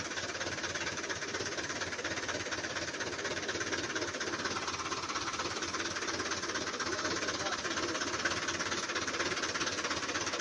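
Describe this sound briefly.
Farm tractor's diesel engine running steadily at low speed, close by, with a fast even beat.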